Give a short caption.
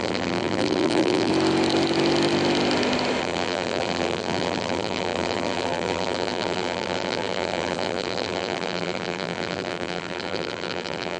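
Buell 1125R's V-twin engine pulling up through the gears.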